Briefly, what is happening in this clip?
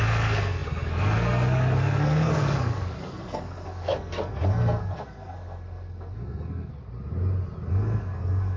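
Cat 259D skid steer's diesel engine running, revving up and back down several times.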